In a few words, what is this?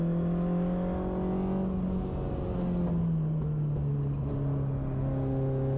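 car engine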